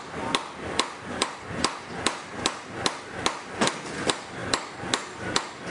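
Hammer blows on a drift held against the seized front sprocket nut of a 1998 Kawasaki ZX-9 Ninja, splitting the nut after it has been cut partway through. About sixteen steady strikes, two to three a second, the last one ringing briefly before the sound cuts off suddenly.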